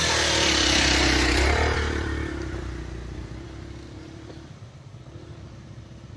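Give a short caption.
Motorcycle riding through a shallow stream crossing.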